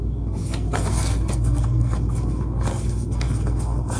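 Light plastic clicks, knocks and scrapes of a toy MP5 gel blaster being handled and its parts worked, coming irregularly, over a low steady hum.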